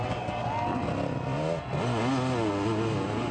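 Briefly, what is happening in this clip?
Several sidecar motocross outfits racing past, their motorcycle engines revving hard and rising and falling in pitch over and over as they accelerate and ease off.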